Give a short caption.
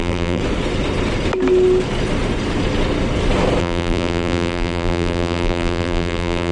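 Truck cab interior noise while driving: the truck's engine and road noise with cab rattle, loud and constant.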